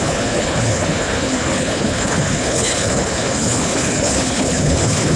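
Steady rumble and clatter of a passenger express train's coaches running over the rails and points on a curve, heard from an open coach door, with one sharp click about halfway through.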